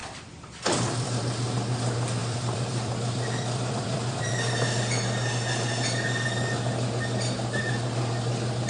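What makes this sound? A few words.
garage door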